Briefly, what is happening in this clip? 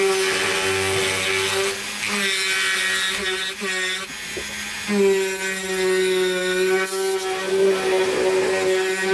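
Dremel 4000 rotary tool on its flexible-shaft extension, a wide milling bit cutting into wood: a steady high-speed motor whine with a grinding rasp, the tone faltering briefly a few times as the bit bites in.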